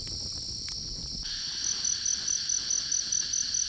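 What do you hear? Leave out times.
Insects chirring steadily at a high pitch, crickets among them, the mix of calls shifting a few times.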